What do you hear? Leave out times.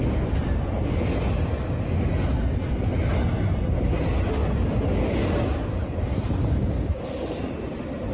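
Norfolk Southern freight train rolling past on the near track, its cars' wheels clicking over the rail joints in a steady, loud rumble.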